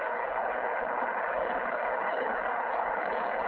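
Bendix King KR-86 ADF receiver tuned to a 360 kHz non-directional beacon, playing steady static hiss through a speaker, filtered by a DSP. No clear beacon tone is heard.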